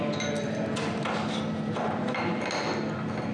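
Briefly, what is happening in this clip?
Light metal clicks and clinks of a SuterClutch motorcycle clutch being handled, a few scattered taps as the pressure plate is lined up over the hub with a pick tool.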